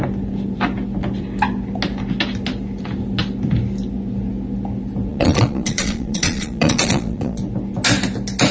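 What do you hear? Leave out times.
Metal ice cream scoop scraping and clicking through firm vanilla ice cream in a tub, in three quick runs of sharp scrapes, over a faint steady hum.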